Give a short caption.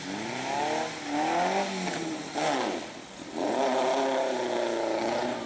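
Several bilcross racing cars' engines revving hard, their notes repeatedly rising and falling through gear changes and corners, with tyres skidding.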